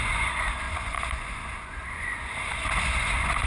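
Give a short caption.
Wind rushing over the microphone during a paraglider flight, a steady rumble and hiss, with a few sharp clicks scattered through it.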